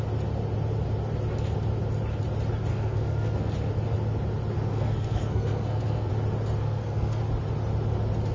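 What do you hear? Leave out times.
Steady low rumble of a moving road vehicle heard from inside the cabin: engine and tyre noise at a constant cruising speed.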